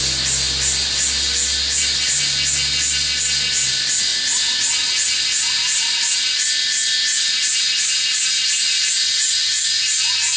五城村, Hualong Ln., Yuchi Township - Cicada sounds
Cicada sounds, Bird sounds
Zoom H2n MS+XY
Nantou County, Yuchi Township, 華龍巷43號, 8 June 2016